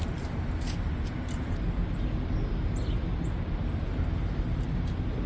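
Steady low rumble of outdoor lakefront ambience, with a few faint short high ticks.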